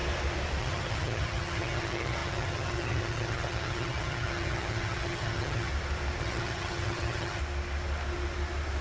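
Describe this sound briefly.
A train running past: a steady, unbroken train noise with a heavy low rumble and a constant hum throughout.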